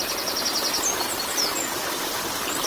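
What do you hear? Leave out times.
Steady sound of a running stream.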